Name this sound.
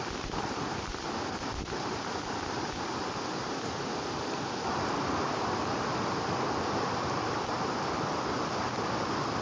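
river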